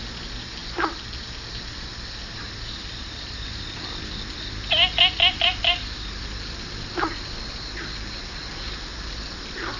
桃米溪, Puli Township - Frogs chirping
Frogs chirping
Binaural recordings
Sony PCM D100+ Soundman OKM II